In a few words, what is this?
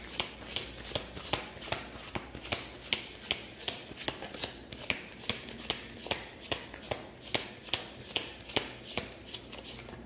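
playing cards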